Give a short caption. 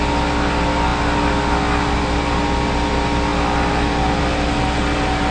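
Steady machine hum: a constant drone holding a few fixed tones over an even hiss.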